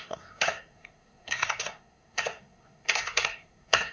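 Typing on a computer keyboard: short runs of keystrokes with brief pauses between them, about six runs in all.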